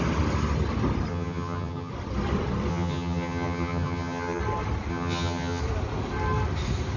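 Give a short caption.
Diesel coach buses driving off a ferry ramp, engines running in a steady low rumble as they pull past.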